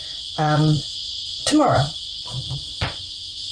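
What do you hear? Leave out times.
Cicadas calling outside, a steady high-pitched drone heard through closed doors and windows.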